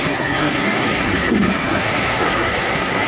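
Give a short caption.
Heavy truck engine running steadily while a truck wheel is hoisted on straps, with two short low thumps.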